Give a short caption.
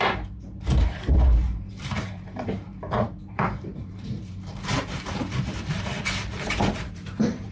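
Kitchen knife slicing a head of white cabbage on a wooden cutting board.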